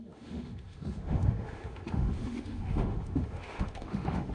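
Wind buffeting the microphone in an uneven low rumble, with a few faint knocks.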